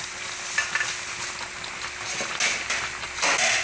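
Broth with land crabs simmering and bubbling in an aluminium wok, with light metal clinks and a louder clatter against the pan a little before the end.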